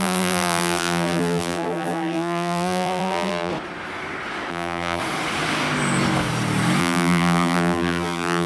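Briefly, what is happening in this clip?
Two rally cars pass at speed one after the other, engines revving hard with the pitch rising and falling through gear changes.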